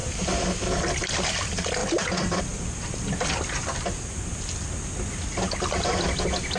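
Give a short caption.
Handling noise from an angler fighting a bass on a spinning rod and landing it into the boat: scattered clicks and rustles from the reel and clothing.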